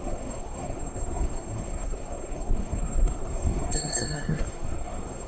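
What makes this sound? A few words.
bicycle bell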